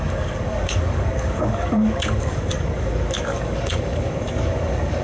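A person chewing food close to the microphone, with about five sharp mouth or utensil clicks spread through and a short low tone about one and a half seconds in, over a steady low hum.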